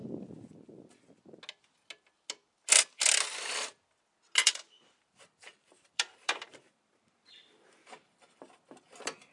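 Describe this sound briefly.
Cordless drill with a socket spinning out the bolts that hold a lawn mower engine's recoil starter housing, in several short bursts, with small clicks and clatter of the bolts and housing being handled.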